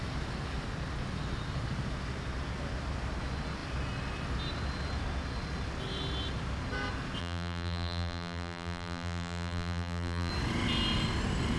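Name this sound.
traffic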